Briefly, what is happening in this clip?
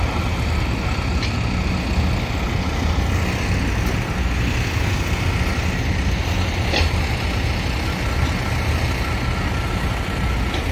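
Steady low engine rumble from vehicles in the background.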